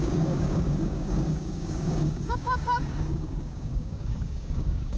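Dog sled runners sliding over artificial snow, with wind on the microphone, as the sled moves behind a running two-dog team. About halfway through, a quick run of four short high chirps.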